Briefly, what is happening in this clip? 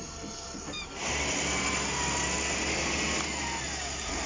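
Heavy diesel machinery, a Zoomlion ZE210E excavator and an XGMA wheel loader, running hard under load as they push a large uprooted tree, with a high wavering whine over the engine noise.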